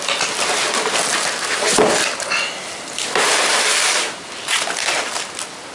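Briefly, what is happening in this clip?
Packaging handling as a boxed power supply is lifted out of its cardboard box: plastic wrapping rustling and cardboard scraping.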